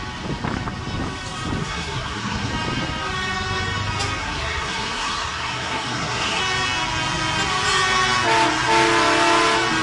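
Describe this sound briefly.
Trucks in a slow convoy driving past with their horns and air horns sounding over and over, several at once, over the low running of their engines. It grows louder as the trucks come closer.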